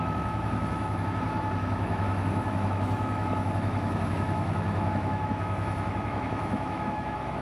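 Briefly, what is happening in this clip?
Class 66 diesel locomotive's two-stroke V12 engine running as it hauls a container freight train past.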